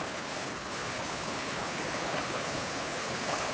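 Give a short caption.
Ocean surf from a typhoon swell: waves breaking and washing in as a continuous rushing noise that swells and eases.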